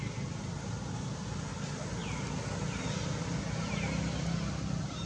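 Steady low rumble like an engine running nearby, with short, high chirps that fall in pitch coming about once a second.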